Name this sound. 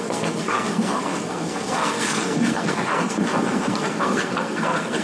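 dog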